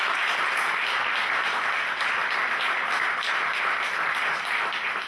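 Audience applauding: dense, steady clapping from many hands, which cuts off suddenly near the end.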